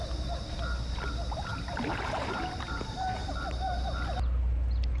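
Water swishing and splashing around a person wading in a muddy stream, with a louder splash about two seconds in. Birds call in short repeated notes in the background.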